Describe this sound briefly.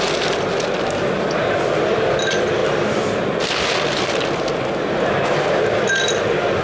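Ice cubes clinking and rattling as they are scooped into a glass mixing glass.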